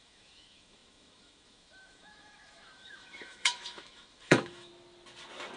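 Kitchenware being handled: two sharp clinks, about three and a half and four and a half seconds in, each ringing briefly, followed by lighter clattering of dishes or utensils. Faint bird chirps come before the clinks.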